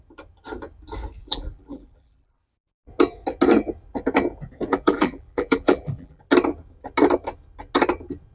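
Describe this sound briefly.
Ratcheting wrench clicking in quick runs of short strokes as a nut is turned.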